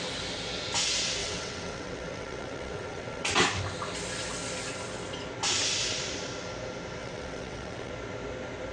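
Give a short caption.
Stainless steel toilet of an M7 railcar flushing.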